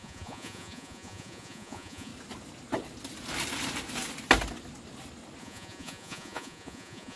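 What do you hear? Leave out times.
Handling and footstep noises.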